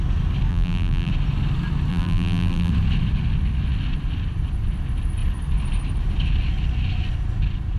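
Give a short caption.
Motorcycle riding slowly in street traffic: the bike's engine running under a steady low rumble of wind on the microphone.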